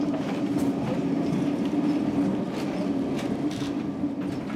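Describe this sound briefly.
Old Lisbon tram 28 running along the street, heard from inside the car: a steady motor hum and rumble with scattered clicks and rattles from the wheels on the rails.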